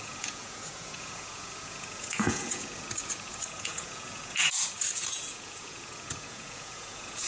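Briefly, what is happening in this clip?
Plastic model kit parts being handled and fitted together: a bulkhead pushed into a fuselage half, giving scattered light clicks and taps.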